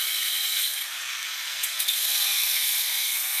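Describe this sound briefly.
Angle grinder cutting through the steel wires of a welded-wire hog panel.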